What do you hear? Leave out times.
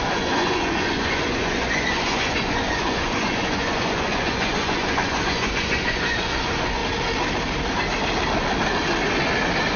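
An empty coal train's steel coal cars rolling steadily past, their wheels clattering on the rails.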